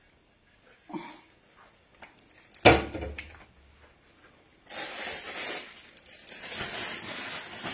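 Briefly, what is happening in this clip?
Washing up at a kitchen sink: a metal pot and dishes clatter.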